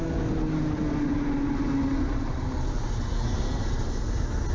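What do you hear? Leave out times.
Rotax Max 125 cc single-cylinder two-stroke kart engine running hard, its pitch rising as the kart accelerates and falling as it slows for the corners.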